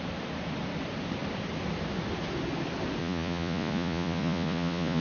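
Steady rushing water of a waterfall, growing slightly louder.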